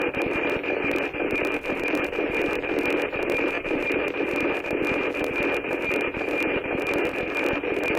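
NOAA-18 weather satellite's APT image signal coming through a radio receiver: a steady high tone under hissing static, with fast clicking. The tone is the 2.4 kHz image subcarrier, sounded while the image is being decoded.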